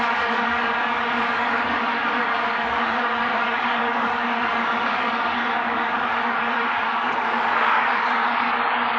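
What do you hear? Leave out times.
Stadium crowd droning on vuvuzelas.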